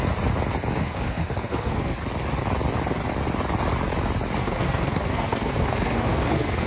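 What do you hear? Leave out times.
Morantz M-115 ultrasonic cleaning tank running: a steady, even noise from the water as the ultrasound cavitates it, with dirt and corrosion being lifted off a submerged part.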